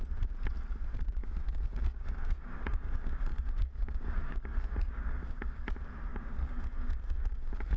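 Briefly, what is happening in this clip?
Mountain bike riding fast over rough dirt singletrack: a constant low rumble of wind and vibration on the on-board camera, with frequent irregular clicks, knocks and rattles from the bike over bumps.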